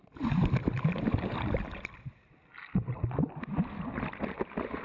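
Sea water sloshing and gurgling close against a camera dipped in and out of the surface, in irregular surges. It goes quieter a little past two seconds in, then the churning picks up again.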